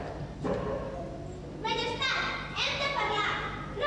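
A child speaking lines from about halfway through, in a high voice.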